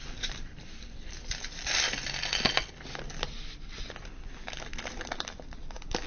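Small clear zip-top plastic bag crinkling as it is handled, with beads clicking against one another inside, and a louder rustle about one and a half seconds in.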